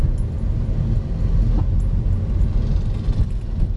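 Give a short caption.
A car driving slowly, heard from inside the cabin: a steady low rumble of road and engine noise, with a few faint clicks and knocks.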